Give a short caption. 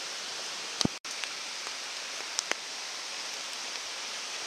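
Steady hiss of water still dripping from wet tree branches after rain, with a scattered handful of louder single drops tapping on the tarp.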